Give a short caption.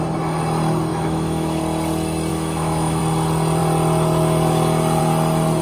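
CNC wood lathe running, spinning a wooden spindle while its cutter turns the profile: a steady motor hum mixed with the noise of wood being cut.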